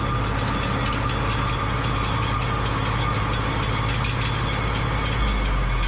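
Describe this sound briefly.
Potato combine harvester's unloading elevator running, potatoes clattering down it into a trailer, over a tractor engine running steadily.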